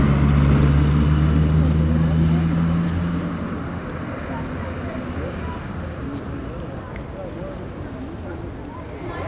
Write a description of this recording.
Panorama sonoro: trechos de vendedores informais pregoando diferentes produtos no Calçadão de Londrina. Um, em especial, estralava um cinto para chamar atenção dos pedestres. Sound panorama: excerpts from informal vendors preaching different products on the Londrina boardwalk. One, in particular, would buckle up a belt to draw the attention of pedestrians.